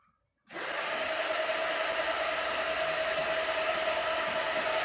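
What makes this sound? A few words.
feeding cart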